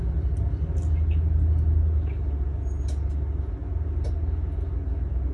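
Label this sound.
engine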